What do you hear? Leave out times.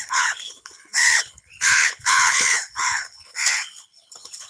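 A flock of house crows cawing: bouts of rapid, harsh caws from several birds calling over one another, broken by short pauses, as they crowd around food.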